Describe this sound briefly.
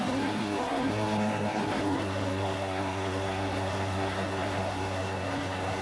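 Countertop blender motor running steadily while puréeing cooked soybeans and water into a thick paste.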